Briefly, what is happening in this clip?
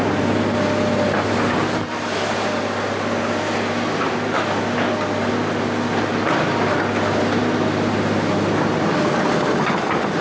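Diesel engines of tracked hydraulic excavators running steadily as they dig spoil, with scattered knocks and scrapes from the buckets and rubble.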